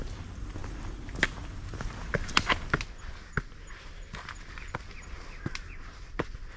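Footsteps on a rocky dirt and stone-step hiking trail: irregular crunches and scuffs, about one or two a second.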